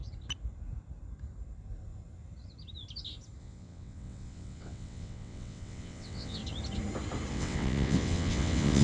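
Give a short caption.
Electric multiple-unit passenger train passing on the rails.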